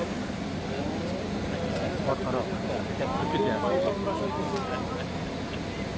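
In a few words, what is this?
crowd ambience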